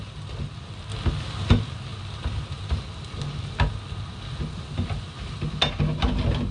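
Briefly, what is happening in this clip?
Prawns and leafy greens sizzling in a frying pan, with a spatula stirring and scraping against the pan. The scraping comes in three louder bouts.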